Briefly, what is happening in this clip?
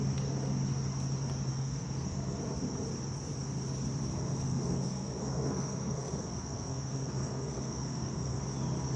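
Steady high-pitched insect chorus, a continuous trill that does not let up, over a low steady hum.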